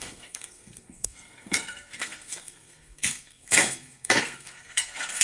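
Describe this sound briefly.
Metal clanks and knocks from a hand-lever cocoa pod cutter, its blade brought down through pods on a steel frame.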